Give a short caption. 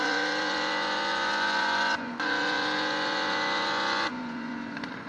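Custom 'Ninja' dirt bike's engine accelerating hard through the gears, its pitch climbing in each gear and dipping at each of several quick upshifts. The bike is running on newly installed carburetor jets.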